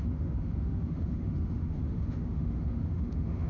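Steady low rumble of cabin noise aboard an Airbus A380-800 in flight: engine and airflow noise heard from inside the cabin.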